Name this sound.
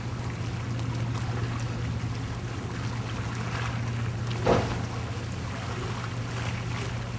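ambient noise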